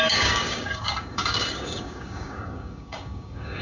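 Stripped CDs and the rod they hang on clinking against a glass beaker as the discs are handled for rinsing. The ringing clinks stop about half a second in, and a couple of faint single clicks follow.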